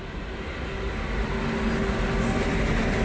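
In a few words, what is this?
freight train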